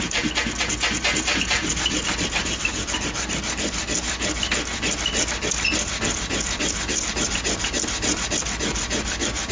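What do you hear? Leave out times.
A hard, abrasive hand eraser rubbed rapidly back and forth on airbrushed paper, scrubbing off overspray paint.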